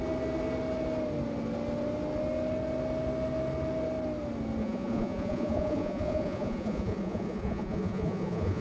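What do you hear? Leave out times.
2002 NABI 40-LFW transit bus dominated by the whine of its cooling fan.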